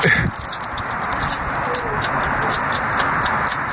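A person's brief laugh, followed by a steady outdoor hiss with faint, irregular light clicks.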